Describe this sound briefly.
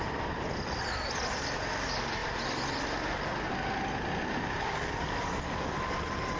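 Go-kart engine heard from on board the kart.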